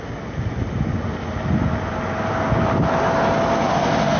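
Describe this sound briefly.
Electric Cruzin Cooler motorized cooler scooter approaching at speed.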